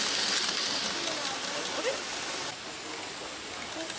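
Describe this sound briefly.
Model railway freight train of covered wagons running past close by.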